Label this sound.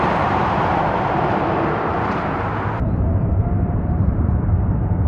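jet engine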